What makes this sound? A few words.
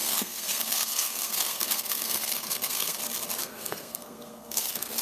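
plastic bag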